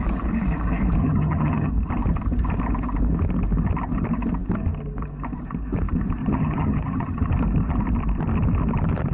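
Mountain bike rolling over a leaf-covered dirt trail, picked up through a bike-mounted action camera: a loud, continuous rumble with frequent knocks and rattles as the bike jolts over bumps and roots.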